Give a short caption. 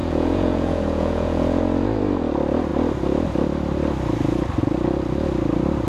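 Suzuki dirt bike's engine running under the rider as it climbs over rocks and along a shallow river.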